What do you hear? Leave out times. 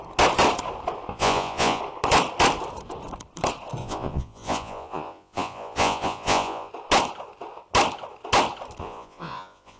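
9mm Glock 34 pistol fired in quick pairs and strings of shots.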